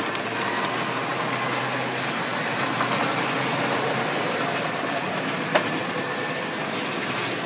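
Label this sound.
model train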